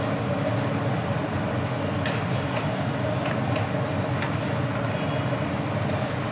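A ladle stirring thick, simmering kadhi in a non-stick kadai, with a few soft clicks about two to three seconds in, over a steady low rumble.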